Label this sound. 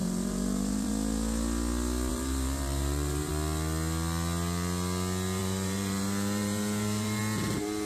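motorcycle engine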